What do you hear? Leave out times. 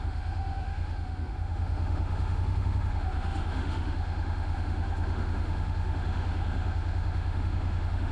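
Honda NC750's parallel-twin engine running steadily while the motorcycle is ridden, with wind rush on the handlebar-mounted camera.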